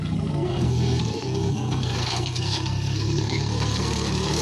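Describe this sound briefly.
Mahindra 475 DI tractor's diesel engine working under load as it pulls a trolley heavy with mud.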